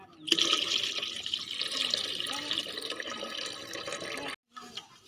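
Starchy rinse water being poured off washed rice from a steel bowl into a metal pot: a steady splashing pour that starts about half a second in and cuts off suddenly about a second before the end.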